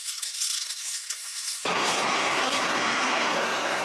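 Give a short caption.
Light clinks and plastic rustling as parts are handled.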